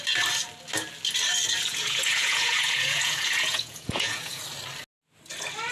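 Water poured from a vessel into a steel cooking pot of fried rice, a steady splashing pour lasting a couple of seconds. A few sharp metal clinks of the ladle and vessel against the pot come before and after the pour.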